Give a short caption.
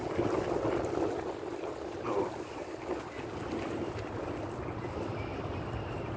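Steady rushing noise of an electric bike rolling along a gravel trail, tyres on gravel.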